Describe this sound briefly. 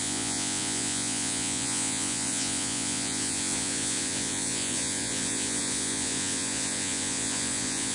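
Engine of a truck-mounted cattle hoof-trimming crate idling steadily: an even hum that holds one pitch throughout.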